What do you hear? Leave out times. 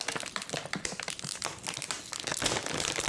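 Foil-lined chip bag crinkling as hands handle it and spread it open close to the microphone.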